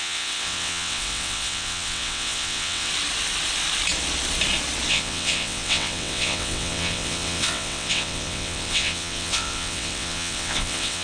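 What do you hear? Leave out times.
Food frying on a hot griddle, a steady sizzle.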